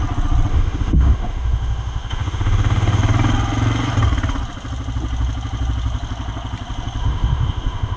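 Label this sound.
ATV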